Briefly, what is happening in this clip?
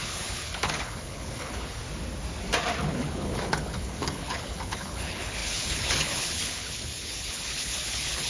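Clicks and knocks of plastic and metal panels on a Konica Minolta bizhub C308 copier as its front cover is opened and the parts inside are handled.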